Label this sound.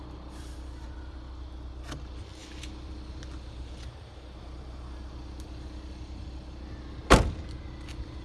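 car hatch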